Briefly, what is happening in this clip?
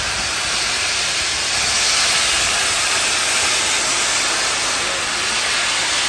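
Steam locomotive hissing as steam escapes.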